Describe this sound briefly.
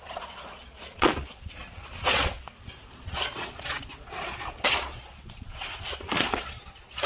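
Steel shovels scraping through and turning a wet concrete mix on bare ground.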